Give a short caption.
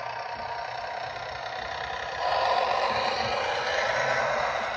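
Model Class 101 diesel multiple unit running along the layout track.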